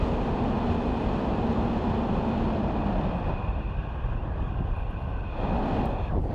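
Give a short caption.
Wind rushing over the camera microphone during paraglider flight: a loud, steady rumble that dips briefly a few times.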